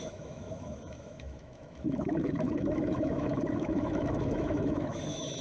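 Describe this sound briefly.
A scuba diver breathing through a regulator underwater, about five breaths.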